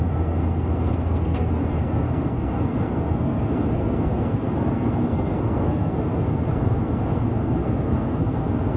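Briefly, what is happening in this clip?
X72500 diesel railcar under full power, heard from the driver's cab: steady engine and running noise on the rails.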